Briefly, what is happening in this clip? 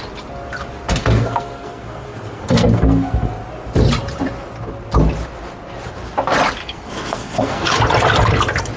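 Vegetables being washed by hand in a stainless steel bowl in a kitchen sink: a few knocks against the bowl.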